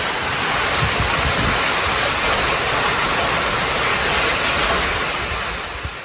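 Heavy storm rain pouring down as a steady hiss, with gusts of wind buffeting the microphone early on. It fades away near the end.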